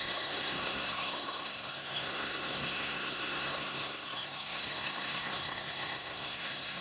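Homemade table saw driven by a small washing-machine motor, its blade running and ripping steadily along a kitchen-cabinet panel as the board is pushed through by hand.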